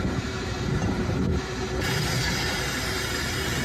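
Hand-held sandblast gun blasting inside a small homemade blast cabinet: a steady hiss of compressed air and abrasive starts abruptly about halfway through. Before it come a few low knocks as the part and gun are handled.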